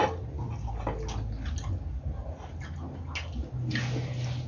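Eating by hand from enamel plates: fingers scraping food on a plate, with small clicks and taps and one sharp tap just at the start, over a low steady hum.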